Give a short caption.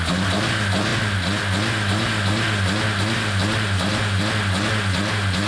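Modified VW Gol Quadrado engine running with the hood open.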